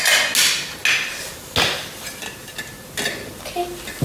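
A few sharp clicks and taps, the loudest in the first two seconds, from handling a Funko Soda collectible can and its lid.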